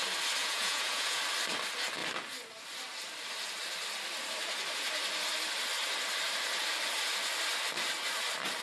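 Spinning firework wheels throwing sparks with a steady hiss, with a few sharp cracks about one and a half seconds in and another cluster near the end.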